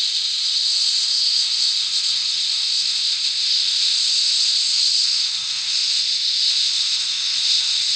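Gravity-feed airbrush spraying: a steady high hiss of compressed air through the nozzle that cuts off suddenly near the end.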